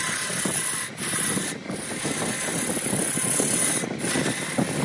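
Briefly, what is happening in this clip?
Wood lathe turning a large redwood blank while a turning tool cuts into it: a steady rough shaving, scraping noise with many brief breaks, over a faint steady high whine.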